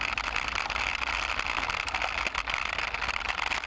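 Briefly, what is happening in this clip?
Steady rattle and rush of a mountain bike riding a dirt trail, picked up by a camera mounted on the handlebars.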